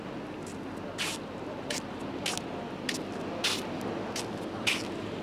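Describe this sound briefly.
Small waves slapping against a harbour wall.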